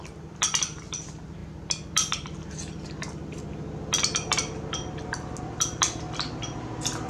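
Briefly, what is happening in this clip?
Metal spoon clinking and scraping against a ceramic bowl in many short, irregular taps, with a steady low hum underneath.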